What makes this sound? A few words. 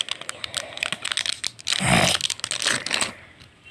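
foil wrapper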